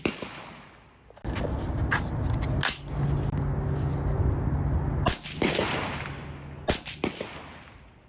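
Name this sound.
rifle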